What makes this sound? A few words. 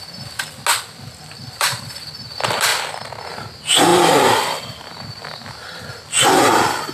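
sigh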